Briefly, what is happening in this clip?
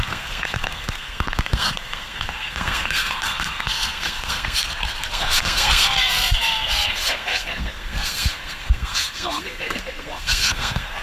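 Knocks and clatter of gear being handled on an aluminium boat, with indistinct voices in the background.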